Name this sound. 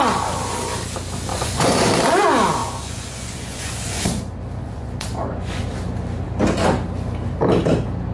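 impact wrench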